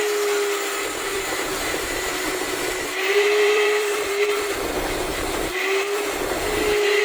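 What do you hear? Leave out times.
Corded angle grinder with a cut-off disc cutting through the steel of a scissor car jack, its whine sagging and recovering in pitch as the disc bites under load.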